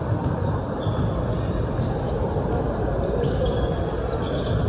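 Basketball game sounds on a hardwood gym floor: a ball bouncing and sneakers squeaking in short, high chirps as players run, over a steady background of voices in the hall.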